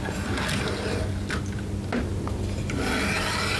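OO gauge model of a Precedent-class 2-4-0 steam locomotive on a humped test track. A few faint clicks come first, then from about three seconds in its motor and wheels on the rails give a rough running noise that grows louder as it speeds up.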